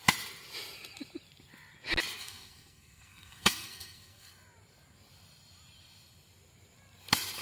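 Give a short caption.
Bundles of cut paddy (rice) beaten by hand against a wire-mesh threshing frame to knock the grain off.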